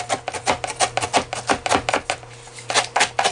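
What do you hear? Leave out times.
Kitchen knife chopping cabbage kimchi on a cutting board.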